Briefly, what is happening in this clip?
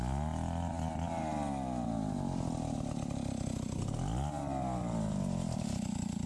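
Two-stroke chainsaw revved up and down in several bursts, dropping back toward idle between them.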